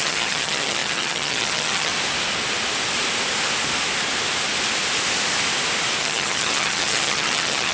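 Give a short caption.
Loud, even rush of falling water from a tall waterfall plunging into a rocky pool.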